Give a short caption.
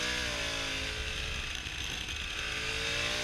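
Honda Africa Twin CRF1100L's parallel-twin engine running on the road.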